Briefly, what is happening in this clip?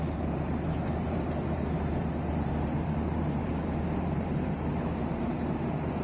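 Airliner cabin noise.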